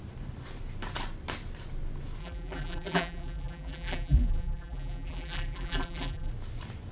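A deck of tarot cards being shuffled by hand: faint, irregular riffling and soft slaps of card on card, with one dull thump about four seconds in.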